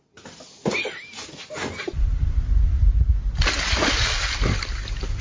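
A dog splashing through shallow water: a dense rush of splashing from about the middle on, over a heavy low rumble that starts about one and a half seconds in.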